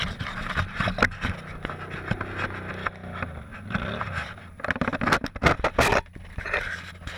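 Close handling noise on the camera: rubbing, scraping and sharp knocks as it is gripped and moved, with a quad (ATV) engine idling steadily underneath.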